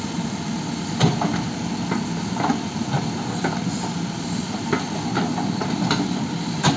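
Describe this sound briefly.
Mahindra EarthMaster VX backhoe loader's diesel engine running steadily under hydraulic load while the backhoe digs, with scattered sharp knocks and clunks from the bucket and arm working the soil.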